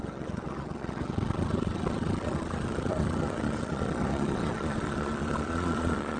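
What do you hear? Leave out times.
Motorcycle engine running steadily while riding, over a low rumble from wind and road.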